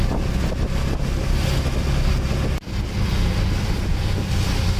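Auto-rickshaw engine running steadily while the rickshaw drives along, heard from inside the open cabin with wind buffeting the microphone. The sound drops out for an instant about three seconds in, then carries on.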